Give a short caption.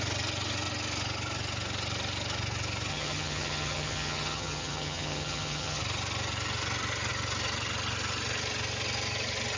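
Jaguar XE's 2.0-litre Ingenium four-cylinder turbodiesel idling steadily, heard close up in the open engine bay. It is making the abnormal noise it has started to make when cold.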